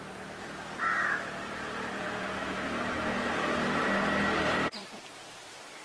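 Motor scooter engine running as it approaches, growing steadily louder, with a short sharp sound about half a second in. It cuts off suddenly about four and a half seconds in, leaving a faint outdoor background.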